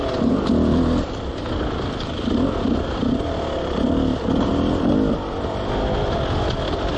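Enduro dirt bike engine heard from on the bike, revving up and dropping back in irregular short surges as the throttle is opened and closed on the trail.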